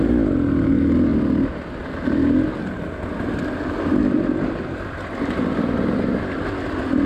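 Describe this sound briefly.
Dirt bike engine under way on rough trail.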